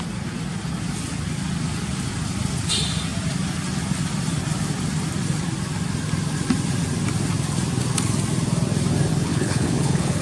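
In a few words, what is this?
vehicle engine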